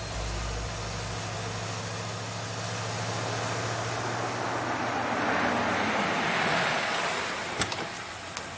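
An old ambulance truck driving toward and past, its engine and tyres swelling to their loudest about five and a half to six and a half seconds in and then fading. A sharp click about seven and a half seconds in is its rear door latch as the doors are opened.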